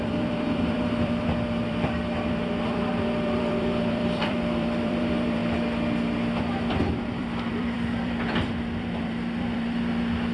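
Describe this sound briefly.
Interior of a JR 201 series chopper-controlled electric commuter train braking into a station.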